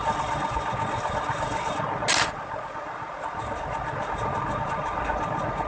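Pencil scratching on drawing paper: a soft hiss of shading strokes, one sharp click about two and a half seconds in, then quick short strokes about five a second.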